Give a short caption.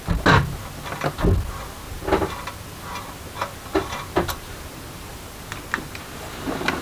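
Scattered light knocks and clicks of metal engine parts being handled during an engine rebuild.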